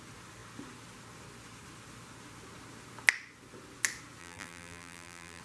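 Two sharp clicks about three-quarters of a second apart, a little past halfway, followed by a fainter one, over a steady background hiss.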